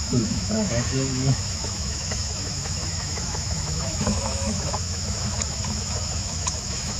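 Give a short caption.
Steady high-pitched drone of an insect chorus, with a couple of faint clicks.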